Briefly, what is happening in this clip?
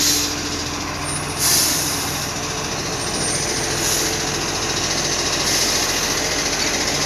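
Iveco ACCO garbage truck with a Superior Pak side-loader body driving off: its diesel engine runs steadily.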